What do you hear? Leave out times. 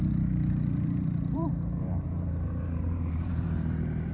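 Road traffic on a steep uphill street: a car passes.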